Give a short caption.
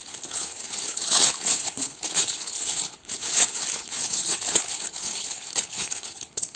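Red plastic shipping bag crinkling and rustling as it is torn open by hand.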